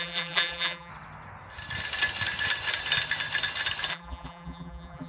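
Cordless drill running in two bursts: one that stops about half a second in, then another of about two and a half seconds, with a rattly hiss.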